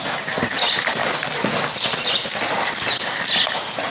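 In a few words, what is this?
horse hooves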